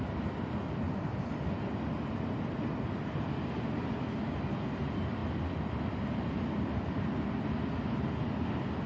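Norfolk Southern freight train passing, its wheels running steadily over the rails with a continuous rumble that does not let up.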